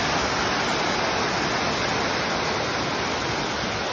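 River rapids: water rushing over rock ledges, a steady, even noise.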